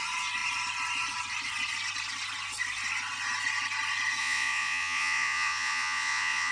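Steam wand of a Karaca Coffee Art 1101 espresso machine, dipped about 2 cm into a pitcher of milk, heating and frothing it: a loud steady hiss with high whistling tones that shift to one stronger tone about two and a half seconds in.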